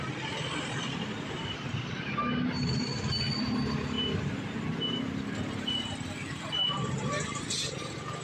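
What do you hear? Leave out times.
Slow street traffic heard from a moving motorcycle: small engines of motorcycles, tricycles and cars running at low speed.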